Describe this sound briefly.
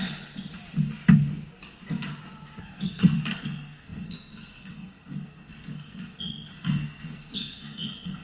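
Squash rally.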